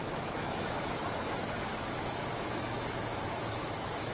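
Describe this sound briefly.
1968 International Harvester 1100D pickup with its 345 V8 and automatic transmission, driving, heard from inside the cab.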